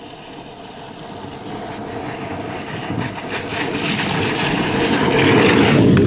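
Longboard wheels rolling on asphalt, a rumble that grows steadily louder as the board comes closer, loudest as it passes close by about five and a half seconds in, then fading.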